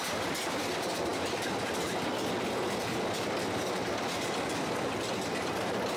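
Small fairground roller coaster under way: a loud, steady rattle and rumble of its cars running along the steel track, with wind noise on the microphone.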